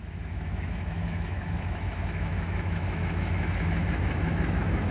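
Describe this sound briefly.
Twin WDG3A diesel locomotives (ALCO 16-cylinder engines) approaching with a deep, building engine hum.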